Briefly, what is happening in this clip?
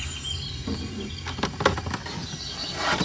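Birds chirping in the background over a low steady hum.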